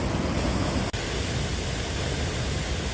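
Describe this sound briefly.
Large waterfall in heavy flow crashing into a rock gorge: a loud, steady rush of falling water.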